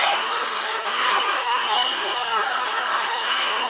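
Arena crowd cheering and shouting, a steady wall of noise without breaks.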